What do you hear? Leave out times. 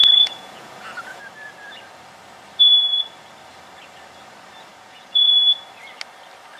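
Black honeyeater calling.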